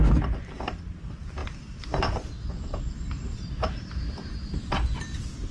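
Metal parts of a Stihl MS 200T chainsaw's clutch being handled on the bench: one knock about a third of half a second in, then scattered light clicks and clinks as the clutch is lifted off the crankshaft.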